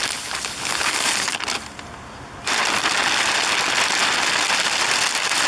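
Crinkling, rustling handling noise as clumps of shaved dog hair are dumped into a compost bin. It eases off briefly about one and a half seconds in, then comes back louder and denser.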